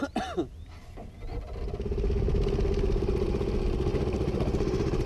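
Small boat outboard motor running steadily, coming in about one and a half seconds in and holding an even pitch.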